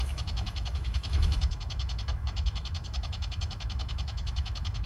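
Spirit box radio sweeping through the FM band, giving a fast, even chopping of static and snatches of radio sound, with a steady low rumble underneath.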